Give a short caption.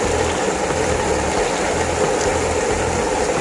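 Steady rush and gurgle of flowing creek water.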